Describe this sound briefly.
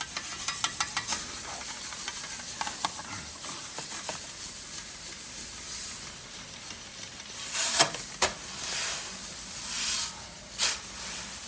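Flexible auger conveyor drawing barley through its spiral hose: a steady hiss of grain streaming and rustling into the intake.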